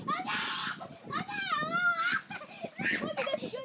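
Boys laughing and yelling.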